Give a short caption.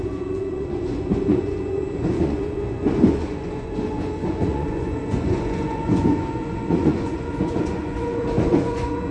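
Cabin sound of a moving Class 484 electric train, converted London Underground D78 stock: a motor whine slowly rising in pitch as it gathers speed, over a steady rumble and the clickety-clack of the wheels on the rail joints.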